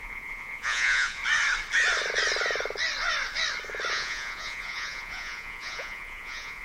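A faint series of about a dozen bird calls, about two a second, growing fainter toward the end, over a faint steady high-pitched tone.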